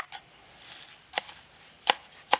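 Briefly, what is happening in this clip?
Large cleaver-style knife chopping onion on a wooden cutting board.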